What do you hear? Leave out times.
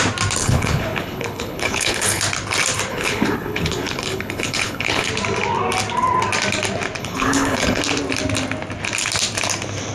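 Small plastic blister packet crinkling and crackling in irregular bursts as it is pried and pulled open by hand.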